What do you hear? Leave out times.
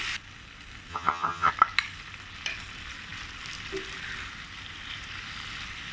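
Teriyaki chicken and vegetables sizzling in a nonstick wok as a wooden spatula stirs and tosses them, with sharp clicks of the spatula against the pan.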